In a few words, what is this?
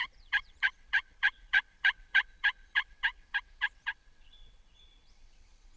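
turkey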